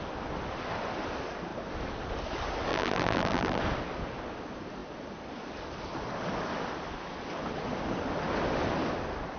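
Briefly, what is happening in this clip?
Sea waves washing in on a rocky shore, with wind buffeting the microphone.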